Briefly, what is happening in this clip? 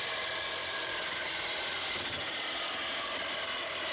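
Handheld power tool running steadily as it cuts into the metal canister of an old fuel filter held in a vise: a continuous, loud cutting noise with a steady high whine.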